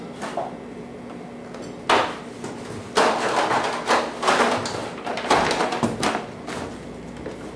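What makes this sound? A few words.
handling clatter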